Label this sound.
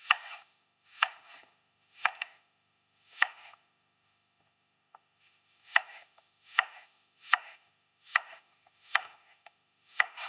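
frying oil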